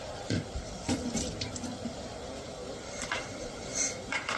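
Kitchen utensils and cookware clinking and knocking during cooking: a handful of short, sharp clinks, the loudest about half a second in and two quick pairs near the end.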